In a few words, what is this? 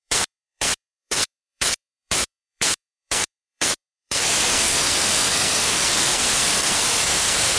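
static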